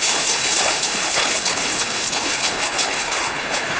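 Sea surf washing over a pebble beach, with the crunch of footsteps on the loose stones: a steady rattling hiss dotted with many small clicks.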